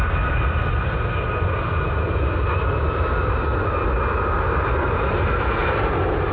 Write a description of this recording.
flugzeugüberflug im wald hinter flugfeld, nachmittags, soundmap nrw: social ambiences/ listen to the people - in & outdoor nearfield recordings